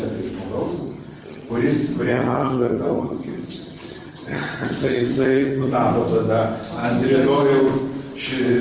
Lithuania, Dusetos, in the art gallery
A. Stauskas speaks about artist S. Sauka